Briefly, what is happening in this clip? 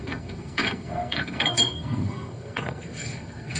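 Ratchet wrench clicking as the socket backs off a rear wheel hub lock nut.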